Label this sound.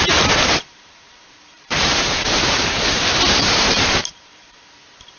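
power sander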